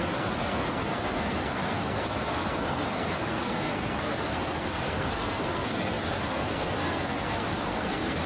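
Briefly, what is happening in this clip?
Steady, even rushing of river water, with no change in level.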